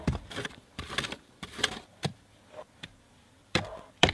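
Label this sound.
wooden poles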